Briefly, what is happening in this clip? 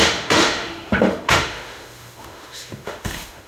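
Pneumatic hardwood flooring nailer struck with a mallet, firing fasteners into the floorboards.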